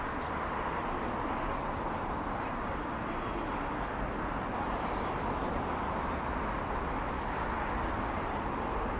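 Steady street noise of traffic on a busy city avenue, with a faint, brief high-pitched chirping about three-quarters of the way through.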